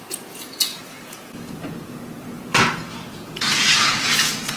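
One sharp knock, then a scraping hiss from about halfway through as a wooden serving tray is slid across the stone kitchen countertop.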